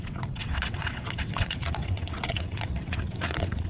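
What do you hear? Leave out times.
A dog eating dry kibble from a plastic bowl: many quick, irregular crunches and clicks.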